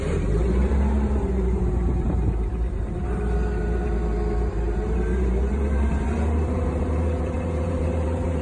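Propane-fuelled Caterpillar V60B forklift engine catching about half a second in and running. Its speed wavers at first, then rises and holds steady about six and a half seconds in.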